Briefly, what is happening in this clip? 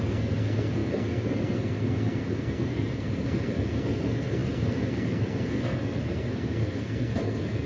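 Freight train of Fas ballast wagons rolling past on the near track, its wheels rumbling on the rails.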